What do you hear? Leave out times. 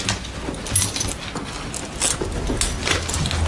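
Scattered footsteps, clothing rustles and small knocks of people walking into a small office, ending with a chair being pulled out and sat in.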